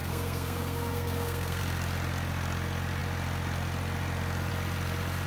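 Al-Ghazi tractor's diesel engine running steadily while it pulls a disc harrow through the soil. A faint steady whine fades out about one and a half seconds in.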